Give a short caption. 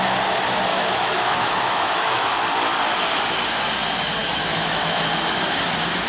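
de Havilland Canada DHC-6 Twin Otter's twin PT6A turboprop engines running on the ground: a loud, steady propeller drone with a fixed high whine on top.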